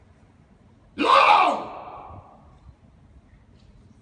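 A man's loud shout ringing out in a vaulted brick casemate corridor, starting about a second in, falling in pitch and trailing off in echo for about a second.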